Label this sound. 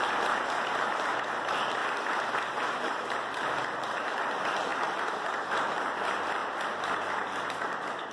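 applause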